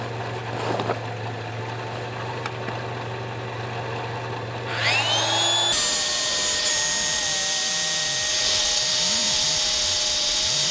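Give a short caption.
Inflatable kayak's vinyl hull being unpacked and spread out, with scattered knocks and rustles over a steady low hum.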